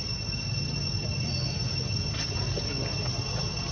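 Insects droning in a steady high-pitched note over a low background rumble.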